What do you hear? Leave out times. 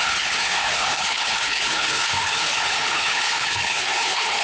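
Several electric ECO Mini class RC racing boats running at speed: a steady high motor whine mixed with hiss, some of the pitches wavering up and down.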